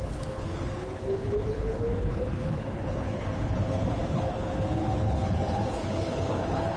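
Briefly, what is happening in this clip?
Docklands Light Railway B92 train pulling out and accelerating past, its traction motors whining steadily upward in pitch over a low wheel-and-rail rumble.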